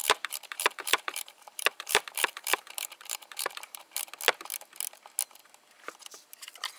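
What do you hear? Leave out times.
Socket ratchet clicking in quick runs as it undoes the throttle body's retaining screws, with short pauses between runs.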